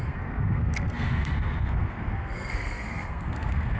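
Low, uneven rumbling background noise, with two faint clicks about a second and one and a half seconds in.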